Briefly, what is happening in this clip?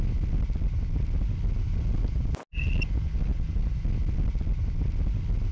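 Motorboat running at speed.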